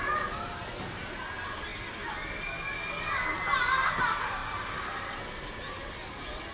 National Theater, Taiwan - Hurray
A group of high school students are practicing performances, Children and high school students each cheers, Sony PCM D50 + Soundman OKM II